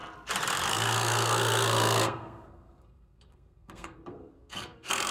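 Cordless impact driver running bolts on a transformer's metal terminal bracket, in two bursts: one about two seconds long near the start, and another beginning near the end.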